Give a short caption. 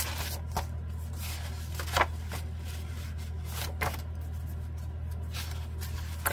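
Loose sheets of old book paper being handled and stacked, with short, scattered rustles and taps, over a steady low hum.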